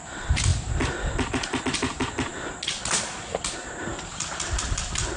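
Sharp shots from an HPA airsoft rifle (a VFC Avalon Saber with a Polarstar F2 engine), fired in quick semi-auto strings at about four to five a second, with a short pause in the middle.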